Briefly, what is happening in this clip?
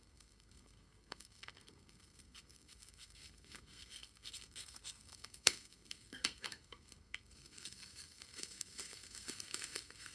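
Plastic piping bag packed with small foam beads crinkling as it is handled and squeezed.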